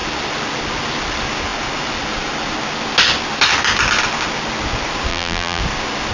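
Two sharp metallic clacks about half a second apart, then a few lighter clicks, as the sheet-metal drive cage and drive bracket of a desktop PC are handled. A steady hiss runs underneath.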